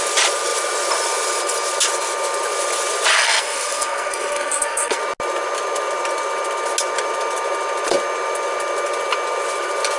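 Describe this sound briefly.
Scattered clicks and knocks with short scraping stretches from cleaning out dog kennels, over a faint steady hum.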